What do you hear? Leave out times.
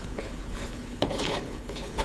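Small plastic LEGO pieces being handled and pressed together: irregular sharp clicks and light clatter.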